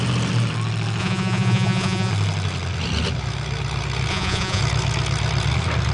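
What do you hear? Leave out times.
Demolition derby car engines idling on the track, with revs rising and falling now and then.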